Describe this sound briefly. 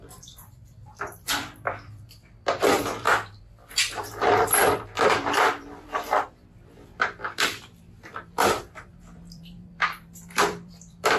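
A wet baby monkey being washed by hand on a plastic stool: a string of short, irregular splashing, rubbing and knocking noises.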